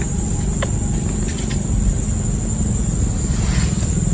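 Outdoor ambience: a steady, high-pitched insect drone under a continuous low rumble, with a few faint clicks.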